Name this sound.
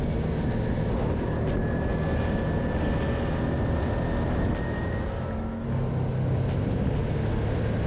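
UTV engine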